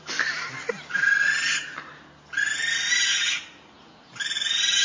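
Baby raccoons calling: three high-pitched cries about a second long each, one after another.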